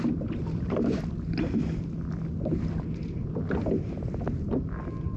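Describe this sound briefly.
Gear being handled in a fishing kayak: scattered small knocks and clicks.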